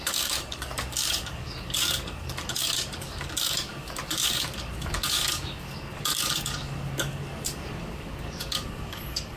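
Hand ratchet clicking as the last bolt of a motorcycle license plate bracket is turned, in short strokes a little over once a second for about six seconds, then a few single clicks.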